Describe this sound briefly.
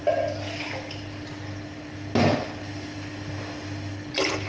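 Pot of coconut milk and water heating on a stove toward a boil.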